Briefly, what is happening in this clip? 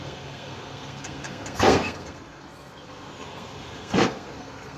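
An old Alexandria tramcar rolling slowly past at close range.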